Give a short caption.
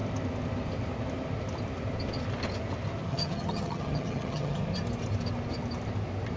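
Tractor engine running steadily under a light load, heard from inside the cab, with small rattles and ticks from the cab and towed grain cart.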